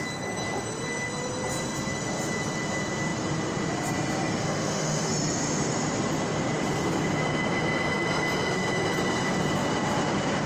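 Southern electric multiple unit pulling away from the platform: a motor whine rising in pitch early on, over wheel and running noise that grows steadily louder, with a few steady high tones.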